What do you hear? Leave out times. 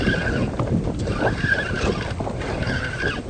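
Wind buffeting the microphone over water lapping at a boat's hull.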